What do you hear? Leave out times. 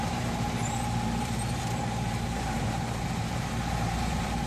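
Single-engine Cessna's piston engine and propeller heard from inside the cabin, running steadily.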